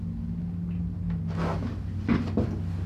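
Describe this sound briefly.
Chiropractic neck adjustment at the C3 vertebra.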